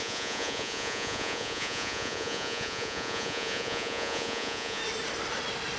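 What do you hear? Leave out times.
Double-stack intermodal well cars of a long freight train rolling past close by: a steady, loud rumble and rattle of wheels on rail, with high-pitched wheel squeals that come and go several times.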